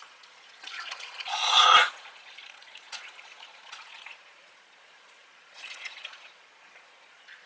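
Water trickling and splashing in short, irregular spells, loudest about one and a half seconds in, where it ends with a dull thump.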